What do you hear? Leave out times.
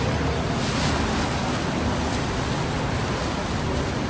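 A river sightseeing boat's engine hums steadily under the rush of water and wind buffeting the microphone, heard from on board while under way.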